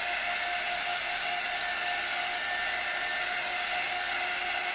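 Handheld electric craft heat gun running steadily, a constant motor whine over the rush of blown air, as it is passed over wet acrylic pour paint to bring up cells.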